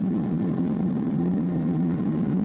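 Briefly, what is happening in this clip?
Jet airliner cabin noise during taxi: the engines' steady low hum with a faint high whine, even in loudness throughout.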